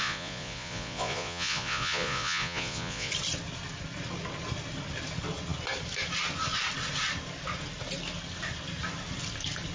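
Kitchen sounds around a steel pot of water heating on a gas stove: a steady low hum, with scattered clinks and knocks of metal utensils, two sharper ones about six seconds in. Near the end, dry rice is poured into the water.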